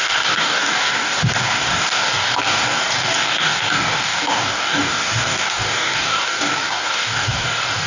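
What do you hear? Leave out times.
Chopped onions sizzling in hot oil in an iron kadhai while a steel spoon stirs them, scraping and tapping against the pan now and then.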